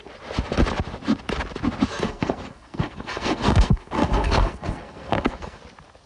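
Irregular crunching and rustling in dry leaves and sticks, loudest about three seconds in.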